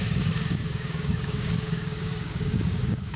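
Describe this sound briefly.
Steady low rumble of motor traffic, with a faint steady hum above it.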